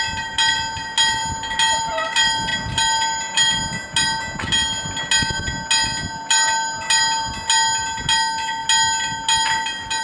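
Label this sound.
crossing bell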